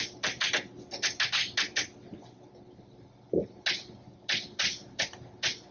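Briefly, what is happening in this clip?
Chalk writing on a blackboard: a quick string of sharp taps and short scratchy strokes as words are chalked.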